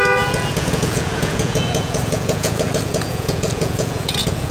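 A small engine running steadily with a low, fast-pulsing rumble, with a short loud horn beep right at the start and scattered sharp clicks.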